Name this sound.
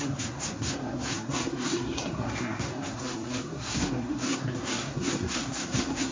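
drawing on paper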